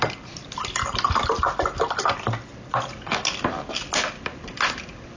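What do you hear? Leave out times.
Plastic water bottle crackling and clicking as it is handled, with water poured into a drinking glass. A few sharp single knocks follow as the glass is handled on the tabletop.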